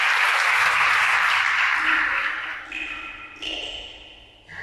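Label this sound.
applause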